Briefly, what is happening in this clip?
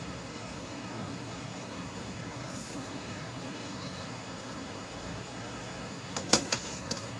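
Kitchen clatter over a steady hum.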